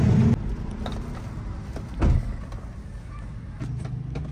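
Plastic dashboard trim around a Toyota Vitz's factory stereo being pulled loose by hand: scattered small plastic clicks and creaks, with one dull thump a little over two seconds in. A loud low vehicle rumble in the first half second cuts off abruptly.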